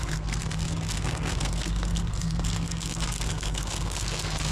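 Clear plastic packaging bag crinkling and rustling in gloved hands as it is opened to take out a new wheel seal, a dense run of small crackles.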